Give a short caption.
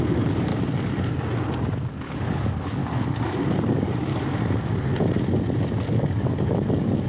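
Wind buffeting the rider's camera microphone over the steady rumble of mountain bike tyres rolling along wooden boardwalk planks.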